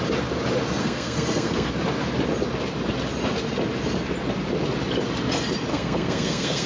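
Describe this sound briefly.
Air horn of an EMD F-unit diesel locomotive sounding a chord in three blasts.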